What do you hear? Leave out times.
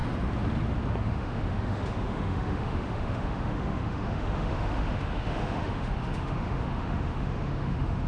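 Road traffic on a busy city street: vehicles running past in a continuous low rumble of engines and tyres.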